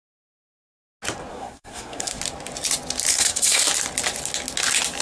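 A hockey card pack's wrapper being torn open and crinkled by gloved hands, with crackling and tearing noises that start about a second in and grow louder toward the middle.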